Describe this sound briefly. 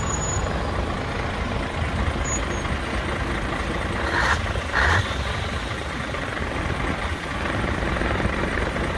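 Trucks in a convoy drive slowly past, their diesel engines running with a steady low rumble.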